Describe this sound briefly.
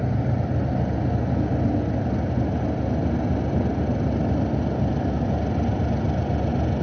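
British Rail mainline diesel locomotive engines running steadily as a Class 31 draws its train into the station.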